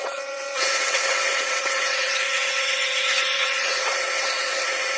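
Vacuum cleaner running with a steady motor whine, its hose nozzle worked over the truck's carpeted floor; a louder rush of air through the nozzle comes in about a second in and holds steady.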